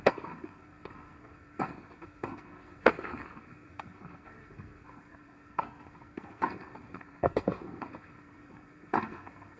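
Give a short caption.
Tennis ball being struck by rackets and bouncing on an indoor court: a dozen or so sharp, irregular pops, some in quick pairs, each with a short ring of hall echo, over a steady low hum.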